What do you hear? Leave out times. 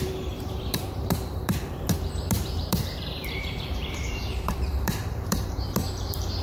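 Wooden baton knocking on the spine of a knife driven into a birch log, splitting it in short runs of quick, sharp strikes with brief pauses between them.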